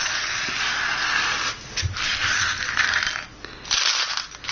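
Small iron album corner protectors clinking and rattling against each other as they are scooped up by hand and dropped into a plastic storage box, a steady jangle with a short break near the end.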